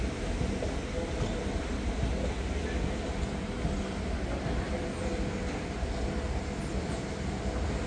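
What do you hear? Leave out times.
Kone escalator running: a steady low mechanical rumble with a faint, even hum and a few scattered clicks.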